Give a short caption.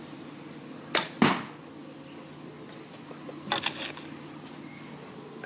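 A Boarriorbows traditional longbow shot.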